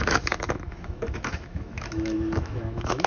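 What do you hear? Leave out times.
Foil booster pack wrapper crinkling and tearing as a Pokémon card pack is opened, in several bursts of rustling.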